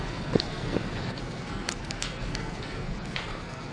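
Burning bush with a steady rushing noise and scattered sharp crackles and snaps, mixed with running footsteps through the burnt undergrowth.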